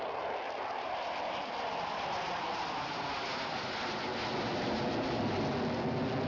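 Four Su-27 jet fighters flying over in close formation: the loud, steady roar of their AL-31F turbofan engines, with a deeper rumble building after a couple of seconds.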